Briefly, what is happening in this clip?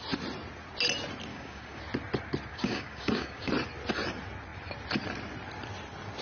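Small metal hand hoe-cultivator digging into dry, stony soil: irregular scrapes and sharp clinks as the blade strikes stones and gravel, with loose dirt and pebbles scattering.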